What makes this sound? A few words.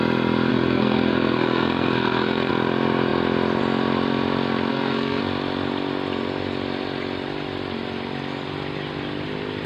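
motorcycle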